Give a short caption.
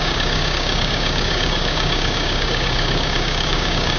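Ford Transit 2.2 TDCi four-cylinder common-rail turbodiesel cold-started at −4 °C after standing two weeks outside.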